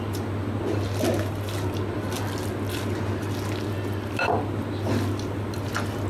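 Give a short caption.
A plastic spoon stirring shredded cabbage into a thick mayonnaise-based filling in a glass bowl: soft stirring with a few sharp knocks of the spoon on the glass.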